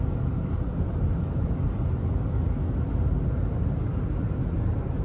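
Steady low rumble of road and engine noise heard inside the cab of a 2020 Toyota Tacoma 4x4 cruising at highway speed.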